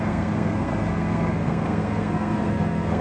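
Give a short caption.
Helicopter in flight: a steady loud drone with a constant thin high whine over it.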